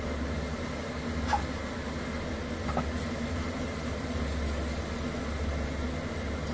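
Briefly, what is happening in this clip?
Dishes being washed by hand at a kitchen sink: a few short clinks and knocks over a steady low mechanical hum.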